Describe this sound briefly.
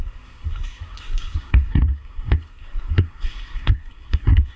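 Footsteps on a concrete floor, heard through a body-worn camera.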